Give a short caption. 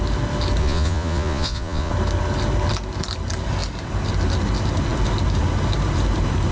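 Hedgehogs crunching dry food from their feeding dishes: a constant, irregular patter of sharp clicks and crackles, over a steady low rumble.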